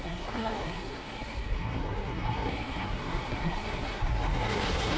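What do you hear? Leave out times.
Street riding noise from a bicycle-mounted camera: wind on the microphone and passing road traffic, a steady rumbling haze heaviest in the low end.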